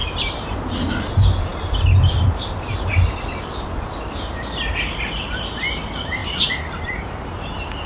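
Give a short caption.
Many small birds chirping and calling in quick, overlapping short notes over a low outdoor rumble.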